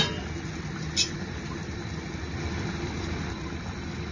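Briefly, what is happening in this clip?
Kitchen handling sounds.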